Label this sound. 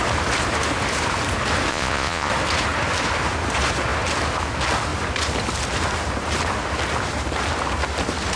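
footsteps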